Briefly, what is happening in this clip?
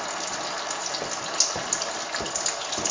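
Automatic transmission fluid running in several thin streams off the edge of a loosened transmission pan into a drain tub, a steady pouring with a patter of small splashes. The fluid is now running freely rather than dripping, as the pan bolts are eased off.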